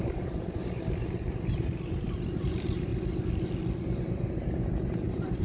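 Wind buffeting the microphone: an uneven low rumble, with a faint steady hum beneath it.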